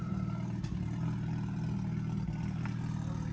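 An engine running steadily, a low even drone with no change in speed.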